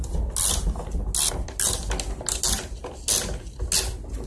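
A 5/16-inch socket driver ratcheting in short clicking bursts, about two a second, as mounting bolts are backed out.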